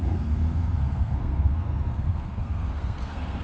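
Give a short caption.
Steady low rumble of a moving vehicle, with no sharp events.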